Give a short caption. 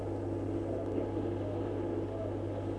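Steady low hum and hiss on an old television broadcast audio recording, with no speech.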